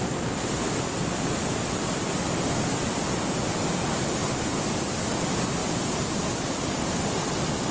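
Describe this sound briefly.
The Rhine Falls: a large waterfall's plunging water and churning white water, making a loud, steady rush with no break.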